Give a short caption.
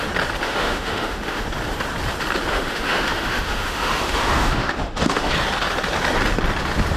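Wind buffeting the camera's microphone and skis sliding over groomed snow during a downhill run: a steady rushing noise with a low rumble, dropping away briefly a few times.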